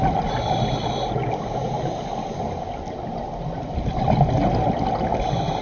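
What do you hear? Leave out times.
Scuba diver breathing through a regulator underwater.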